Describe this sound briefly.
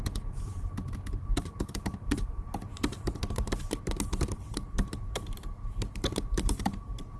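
Typing on a computer keyboard: a long run of quick, uneven keystrokes with short pauses between bursts.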